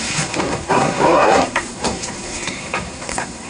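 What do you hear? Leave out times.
Scattered clicks, knocks and rustling of power-supply cables being handled and plugged in: plastic connectors pushed into a motherboard and graphics card, and sleeved cables rubbing.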